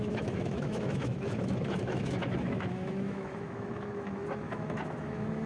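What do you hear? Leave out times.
JCB 3DX backhoe loader's diesel engine running while the machine drives over rough ground, heard from inside the cab. The engine speed rises and falls, with frequent rattles and knocks.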